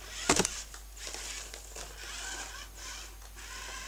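Toys being handled: a quick cluster of sharp knocks about half a second in, then soft scratchy rustling that stops and starts, over a low steady hum.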